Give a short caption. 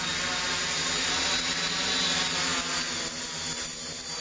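Steady machine hum with a high, even whine, as from a running motor.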